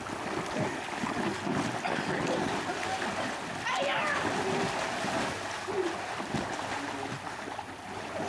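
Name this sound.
splashing water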